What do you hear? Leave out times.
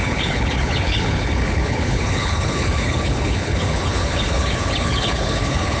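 Outdoor night ambience.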